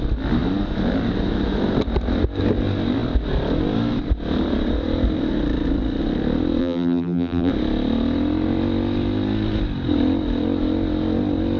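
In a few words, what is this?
motorcycle engine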